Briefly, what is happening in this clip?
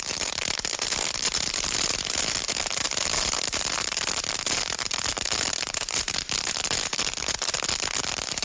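A big heap of sparklers, fountain cones and dino-egg crackers burning together: a loud, dense fizzing hiss full of crackling pops.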